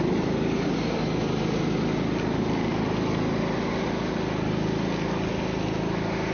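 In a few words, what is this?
lawn tractor engine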